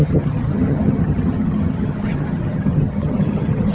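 Air force plane droning overhead as a steady low hum, with wind buffeting the microphone in gusts, hardest right at the start.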